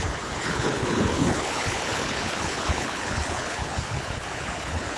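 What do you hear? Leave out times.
Small surf washing up a sandy beach, swelling and easing in gentle surges, with wind buffeting the microphone.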